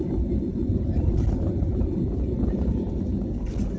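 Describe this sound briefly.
Steady low rumble of airliner cabin noise, the jet engines and the aircraft rolling along the ground, heard from inside the cabin.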